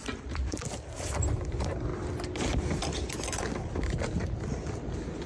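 Footsteps on snow with light metallic clicks and jingles about once a second, then a steel door's knob is turned and the door opened.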